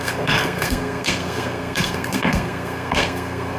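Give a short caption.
Tarot cards being gathered up and handled on a table: a string of separate light taps and clicks, irregularly spaced.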